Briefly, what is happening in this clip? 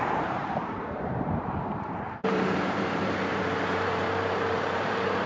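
Heavy diesel machinery running, with a broad engine rumble heard in three abruptly cut takes.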